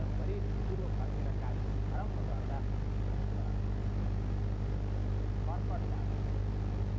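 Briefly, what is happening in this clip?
A man talking steadily over a constant low hum, with a thin steady high whine above it.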